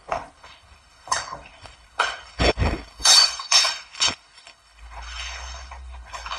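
Metal cutlery clinking against a ceramic plate as a red-tailed black cockatoo picks at it with its beak: about five sharp, ringing clinks, the loudest two close together about three and a half seconds in. A soft steady hiss follows near the end.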